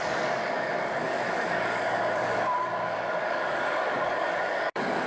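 Steady mechanical running noise of radio-controlled model trucks driving on a track, with a brief dropout about four and a half seconds in.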